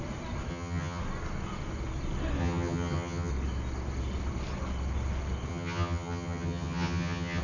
Vietnam, Ha Tinh 02/2005 rec. by Cedric Peyronnet
Hà Tĩnh, Vietnam